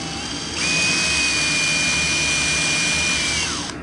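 Cordless drill-driver driving a screw into a tubular metal cart frame: the motor starts about a second in and runs with a steady high whine for about three seconds, then falls in pitch as it spins down.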